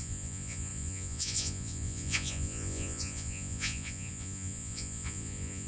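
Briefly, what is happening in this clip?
Small freshwater clam shells clicking and clinking as they are picked from the pile and pried open by hand: faint scattered clicks.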